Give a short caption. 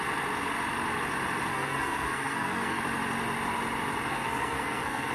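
The engine of a boat travel lift (mobile gantry hoist) running steadily with a constant hum while the hoist holds a fishing boat in its slings.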